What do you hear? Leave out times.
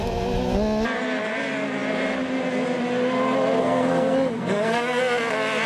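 Yamaha YXZ1000R UTV's three-cylinder engine heard from the cockpit at race pace, its speed dropping sharply and climbing again many times.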